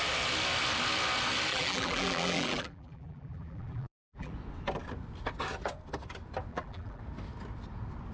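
A power wrench runs continuously for about three seconds, driving a bolt in, then stops. After a brief gap, metal tools and parts clink sharply several times.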